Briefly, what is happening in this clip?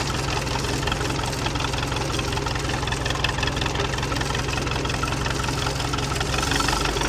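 Massey Ferguson 130 tractor's four-cylinder diesel engine running steadily as the tractor drives off at low speed.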